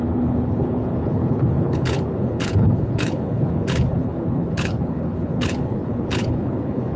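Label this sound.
camera shutter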